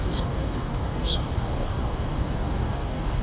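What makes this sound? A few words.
traffic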